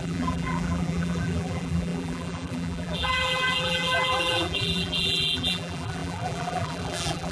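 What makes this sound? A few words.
car horn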